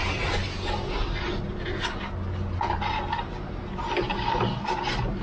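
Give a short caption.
Handling sounds of a new sanding belt being fitted by hand onto a belt sander: scattered clicks and light knocks of the machine's metal parts, with stretches of the belt rubbing over the wheels.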